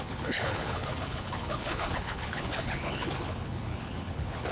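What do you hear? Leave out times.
Domestic pigeons cooing softly now and then, with a few sharp knocks.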